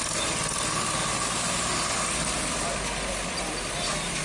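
Swaraj 744 FE tractor's three-cylinder diesel engine running steadily as it hauls a fully loaded trolley of grain sacks.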